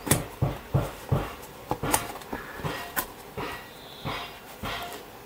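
Fingers rubbing and picking at the edge of a cardboard board-book page that is slightly stuck to the next one, working it loose. The sound is a string of soft scuffs, about three a second at first, then a few sparser ones.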